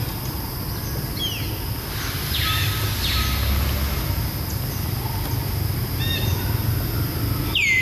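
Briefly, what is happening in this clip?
Birds calling in woodland.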